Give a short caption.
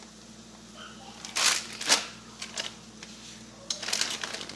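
Plastic bag of shredded lettuce crinkling and rustling as the lettuce is pulled out by hand, in several irregular bursts.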